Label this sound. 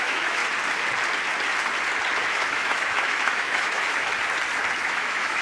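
crowd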